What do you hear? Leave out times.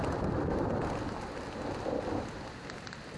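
Thunderstorm heard from inside a tent.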